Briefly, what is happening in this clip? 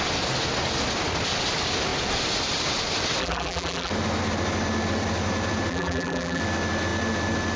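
Palm oil mill machinery running with a constant drone and steady hum.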